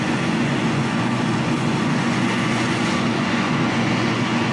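Power washer running steadily: a constant low drone with an even hiss over it.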